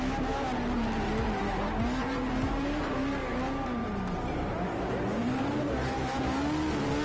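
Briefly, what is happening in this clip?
A car engine revving up and falling back again and again, with tyres squealing and skidding as the car is spun in circles and slid sideways.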